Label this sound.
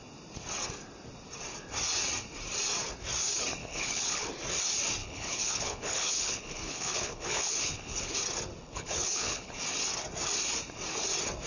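hand saw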